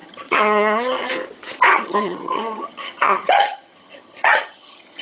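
Samoyed and Great Dane puppies play-fighting, vocalising: one drawn-out, wavering call near the start, then short, sharp barks and yips spaced about a second apart.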